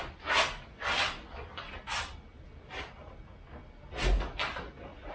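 Handling noise from a car's detached steel bonnet as it is lifted off and carried: a run of short scrapes and knocks, with a heavier dull thump about four seconds in.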